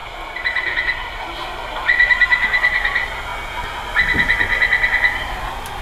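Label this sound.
animal call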